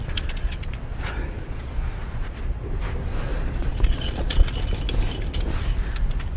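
Metal climbing gear (cams and carabiners on a harness) clinking and jangling while hands and a nylon jacket scrape and rub against the rock of a crack. Irregular clicks and scuffs throughout, with a thin high-pitched whine from about three and a half seconds in.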